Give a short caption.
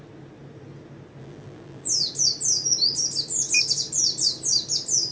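Caged white-eye (pleci) singing in loud bursts of rapid, high-pitched twittering, with shorter soft phrases between them.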